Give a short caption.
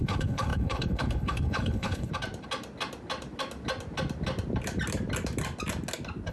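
Hunter Coastal Breeze 44-inch ceiling fan running at high speed.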